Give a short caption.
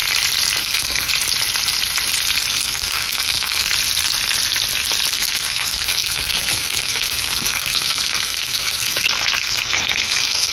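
Two steaks searing in butter in a nonstick frying pan, sizzling steadily with a fine crackle, with a few faint clicks along the way.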